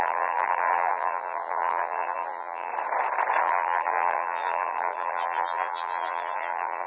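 Steady hiss of open-air ambience from a football match on an artificial-turf pitch, with faint scattered ticks and no clear voices.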